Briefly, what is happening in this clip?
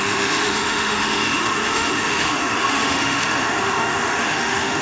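Diesel engine of an Escorts tractor with a front loader, running steadily while the loader pushes snow and ice.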